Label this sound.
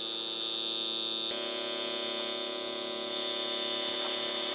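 air compressor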